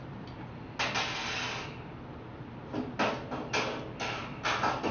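Metal clatter from a steel caster and its bolts being fitted against the sheet-steel bottom shelf of a rolling tool cart: one rattling clatter lasting about a second, starting about a second in, then a quick run of about five sharp clanks near the end.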